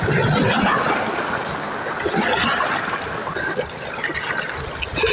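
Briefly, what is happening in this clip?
Small sea waves washing in over a rocky, pebbly shore, a steady wash that swells and eases.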